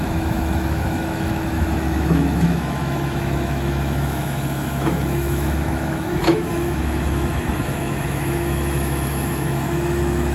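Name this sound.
excavator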